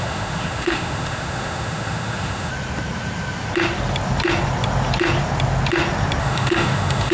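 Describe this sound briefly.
Bamboo windmill bird scarer knocking as its propeller turns in the wind, a small striker hitting the bamboo frame.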